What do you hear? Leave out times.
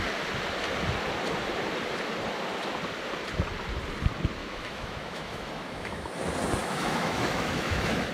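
Small waves washing up a sandy beach and over flat rocks, with gusty wind buffeting the microphone.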